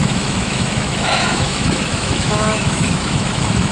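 Steady rushing outdoor noise with low rumbling buffets, and a brief louder hiss about a second in.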